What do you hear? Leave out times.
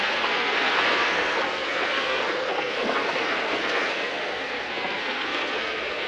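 Steady rush of sea surf and wind, swelling and easing a little, with a faint wavering whistle running through it.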